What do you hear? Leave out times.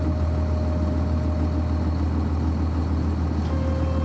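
Cummins ISC inline-six diesel engine of a 1999 Nova Bus RTS, heard from on board the bus, running at a steady, unchanging low note.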